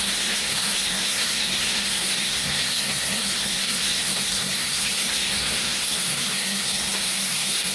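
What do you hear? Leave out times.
Breaded chicken wings deep-frying in a wok of hot oil: a steady, dense sizzle of bubbling oil as the coating crisps. A faint low hum runs underneath.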